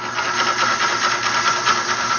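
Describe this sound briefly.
Wood lathe running with a steady hum as a long turning tool cuts into a large spinning bowl blank, with a continuous hiss of wood being cut under the hum.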